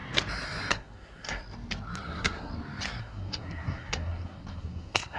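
Footsteps on stone stairs, steadily climbing at about two steps a second, over a low rumble.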